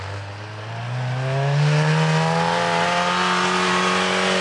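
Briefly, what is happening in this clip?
Stock 2017 Jeep Renegade Trailhawk's four-cylinder engine revving while its tires spin and churn through deep snow.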